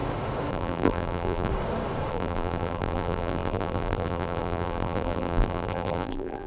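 Steady rushing noise inside a vehicle cabin, with the engine running and the air conditioning blowing. A single sharp click about a second in. The noise cuts off suddenly near the end.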